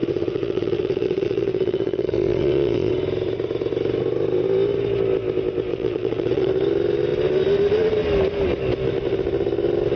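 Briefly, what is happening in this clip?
Honda TRX250R quad's two-stroke single-cylinder engine running under way, its pitch rising and falling several times as the throttle is opened and closed.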